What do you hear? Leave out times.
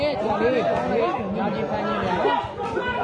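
Several voices talking over one another: spectators' chatter around the court.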